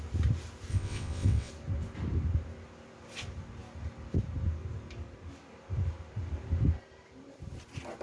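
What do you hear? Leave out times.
Hand tools and metal parts knocking, clicking and rubbing at irregular moments while a water pump is bolted onto a car engine, with a faint steady hum underneath. Low dull thuds and handling noise come first.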